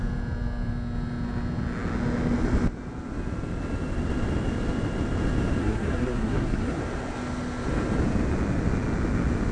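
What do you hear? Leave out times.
Electric motor and propeller of an E-flite Pitts RC model biplane in flight, heard from the onboard camera as a whine mixed with rushing air. Its pitch rises and falls with throttle and airspeed.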